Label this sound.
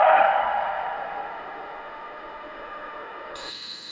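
dog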